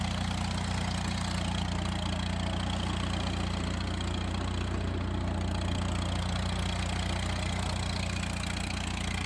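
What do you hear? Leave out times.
Engine of a 1930s US Forest Service trail tractor, a small crawler dozer, running steadily, heard close up from on the machine.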